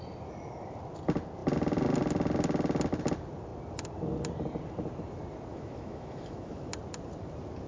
Lithuania, half fallen tree
half fallen tree loaning on other tree
Utenos apskritis, Lietuva, 18 April